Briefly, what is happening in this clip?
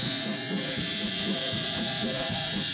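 Electric tattoo machine buzzing steadily as its needle works into skin.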